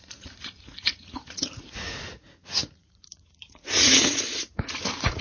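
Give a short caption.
Close-miked eating sounds of a person eating spicy noodle soup.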